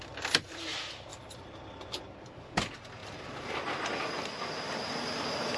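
Two sharp knocks about two seconds apart over a low rumble. The rumble drops away after the second knock, and a louder, even rushing noise builds after it.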